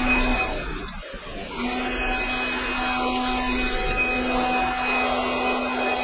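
A steady mechanical whirr with a constant hum running under it. The hum drops out for about a second early on, with a brief break about a second in, and cuts out again briefly near the middle.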